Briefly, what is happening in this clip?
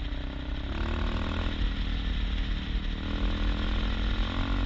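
Suzuki DR650's single-cylinder engine running under way on a dirt road, its note changing several times with the throttle.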